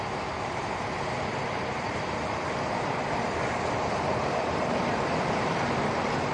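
Diesel railcar pulling into a station platform and passing close by, its engine and wheels a steady noise that grows slowly louder as it draws near.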